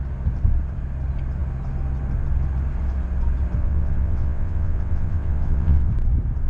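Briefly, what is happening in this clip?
Road noise inside a moving 2011 Honda Civic, from its 1.4-litre petrol engine and its tyres on the road: a continuous low rumble.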